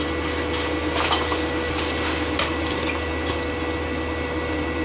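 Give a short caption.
Kitchen cooking sounds.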